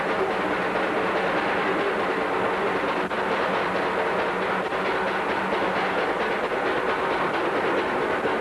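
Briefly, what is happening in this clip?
Lo-fi raw black metal from a cassette demo: a dense wall of distorted guitar and drums.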